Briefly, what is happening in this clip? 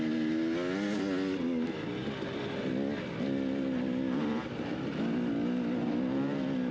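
Dirt bike engine heard from on board the bike, revving up and down over and over as the throttle opens and closes, with short drops in loudness between pulls.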